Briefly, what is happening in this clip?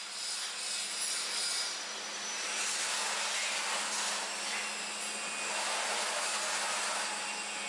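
Aluminium-framed glass sliding doors being slid open along their tracks, making long runs of rolling, rubbing noise.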